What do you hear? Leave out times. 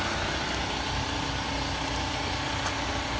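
Police patrol car idling: a steady engine hum.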